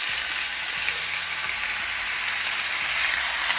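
Bacon-wrapped pineapple slices frying in oil in a hot cast-iron pan, with a steady sizzle.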